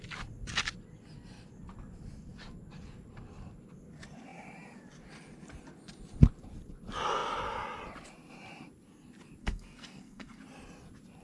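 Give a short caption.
Footsteps on a concrete roof slab, with scattered knocks and rustles from a handheld camera being moved about.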